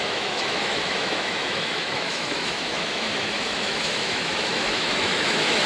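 Steady road-traffic noise, mostly tyre hiss, as cars and vans move off over a reopened level crossing. It grows a little louder near the end as a van comes close, then a click and the sound cuts off.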